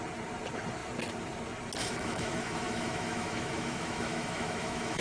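Small hand tools handled on a cardboard-covered workbench: a couple of light clicks, then a sharp knock about five seconds in as a tool is set down, over a steady background hum.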